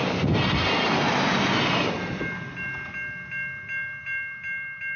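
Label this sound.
train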